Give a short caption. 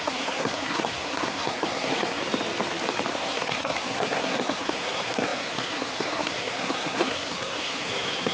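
Steady rain falling on forest foliage, a constant hiss scattered with many separate drop hits.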